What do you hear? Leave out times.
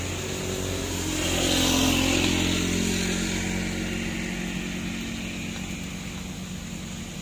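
A motor vehicle driving past.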